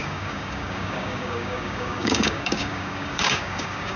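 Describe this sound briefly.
Small metal parts clicking and knocking as they are handled and fitted by hand onto the rear plate of a Toyota Camry alternator. There are a few sharp clicks.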